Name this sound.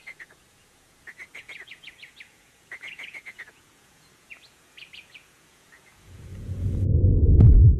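animal call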